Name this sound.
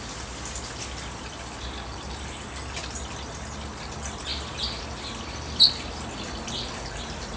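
crow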